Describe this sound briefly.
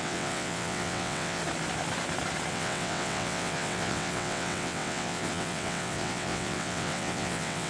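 Nitromethane-fuelled supercharged Hemi V8 of a Funny Car dragster idling steadily through a pit warm-up: a loud, even drone with no revving.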